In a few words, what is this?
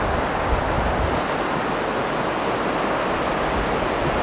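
river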